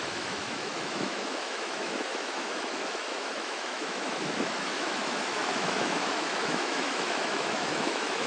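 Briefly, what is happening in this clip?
Sea surf breaking and washing over the shallows.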